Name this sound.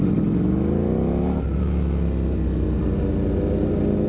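motorcycle engine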